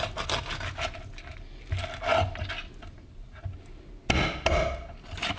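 Large kitchen knife chopping through rabbit pieces onto a wooden cutting board: a series of knocks as the blade strikes the board, the heaviest about two and four seconds in.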